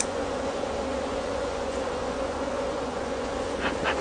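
Many honeybees buzzing in flight around an opened hive, a steady hum.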